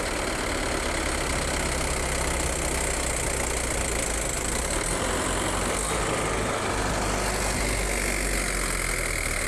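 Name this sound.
tractor engine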